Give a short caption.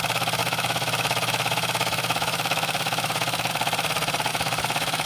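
Wilesco D10 toy steam engine running steadily at speed, with a fast, even rattle from the engine vibrating on the ceramic tile it sits on.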